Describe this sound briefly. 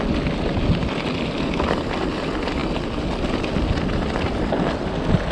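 Wind buffeting the microphone and tyre rumble while riding an e-bike along a rough track, with occasional short knocks from bumps and a faint steady whine.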